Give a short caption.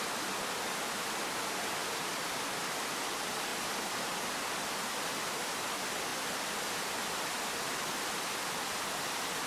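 Water cascading over rocks in a small waterfall and rocky stream: a steady, unbroken rush.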